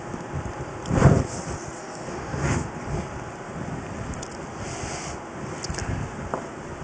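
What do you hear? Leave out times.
Soft rustling and irregular low bumps of clothing and handling against a clip-on microphone.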